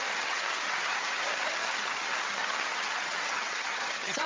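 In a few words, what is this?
audience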